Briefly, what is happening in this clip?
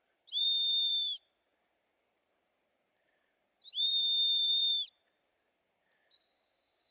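Hiker's whistle blown to scare off bears.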